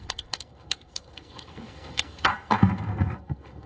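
Sharp plastic clicks and crackles as a water bottle filled with liquid nitrogen is capped and handled. About two and a half seconds in, a louder crunch and knocks follow as a plastic bucket is set down over the bottle, with scuffing steps.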